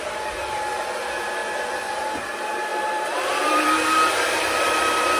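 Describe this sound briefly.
Hair dryer switched on.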